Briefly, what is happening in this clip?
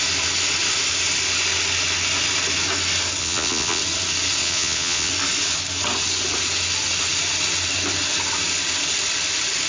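Shishito peppers and chikuwa sizzling in a frying pan as they are stirred with chopsticks, with a few light clicks of the chopsticks against the pan. Under it runs a steady low hum.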